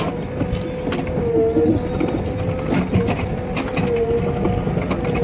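JCB 3DX backhoe loader working under load, its engine and hydraulics giving a steady whine that dips slightly in pitch a few times. Its bucket digs and scrapes through soil and roots around a tree stump, with frequent irregular knocks and cracks.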